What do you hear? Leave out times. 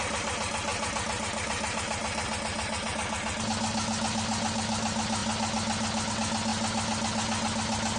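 24 PK stationary diesel engine running steadily under load with a rapid, even beat, belt-driving a Kawamoto 6-inch irrigation water pump.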